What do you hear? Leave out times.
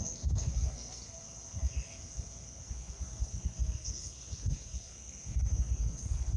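Insects trilling steadily in one high, even tone.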